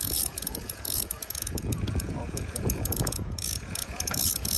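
Okuma Safina spinning reel being cranked as a hooked trout is reeled in: a mechanical whir of gears with rapid fine clicking.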